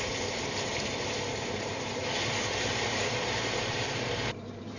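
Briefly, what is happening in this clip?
Electric milk frother running, its whisk spinning milk into foam with a steady hum and frothy hiss.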